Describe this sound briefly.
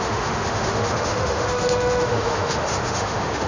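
Paintbrush scrubbing paint across a clear painting panel in runs of quick scratchy strokes, over a steady outdoor background hiss.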